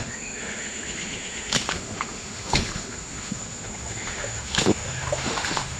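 A person wading across a shallow, rocky creek: four scattered knocks and splashes from steps on the stones, over the creek's flowing water and a steady high-pitched hum.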